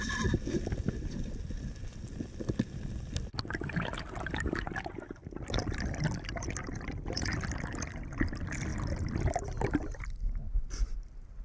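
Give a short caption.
Underwater water noise and bubbling through a diving camera as a speargun diver swims.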